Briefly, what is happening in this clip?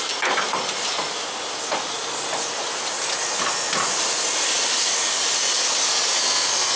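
Clinks of metal parts being handled.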